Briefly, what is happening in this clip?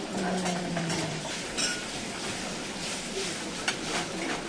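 Ramen shop kitchen din.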